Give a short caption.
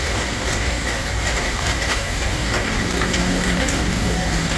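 Steady rain pattering.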